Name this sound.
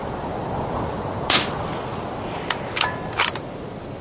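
rifle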